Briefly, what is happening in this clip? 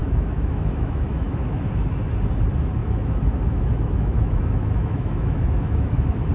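Steady low rumble of a car cruising on a highway, tyre and engine noise heard from inside the cabin.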